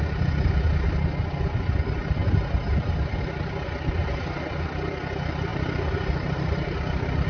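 An engine idling steadily, with one sharp click about a third of half a second in.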